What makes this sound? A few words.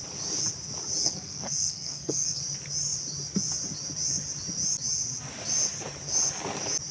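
insect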